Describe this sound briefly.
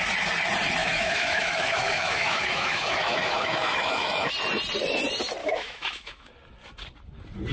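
Cordless drill spinning an ice auger through lake ice.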